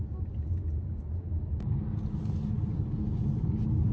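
Steady low road rumble and tyre noise inside the cabin of a moving BYD car, growing a little louder in the second half.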